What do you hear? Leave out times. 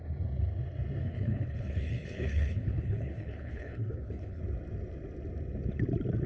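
Underwater sound of a scuba diver breathing through a regulator, heard through the camera housing: a steady low bubbling rumble.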